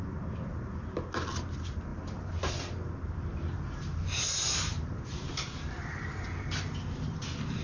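Light handling noises: a few scattered clicks and knocks and a brief rustle about halfway through as a plastic oil funnel is pulled out of the engine's fill tube and set aside. A steady low hum runs underneath.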